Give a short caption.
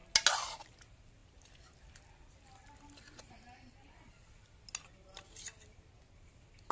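A steel ladle and serving spoon clink and scrape against stainless-steel bowls and a metal kadai as rice and fish curry are dished out. The sounds are scattered short clinks.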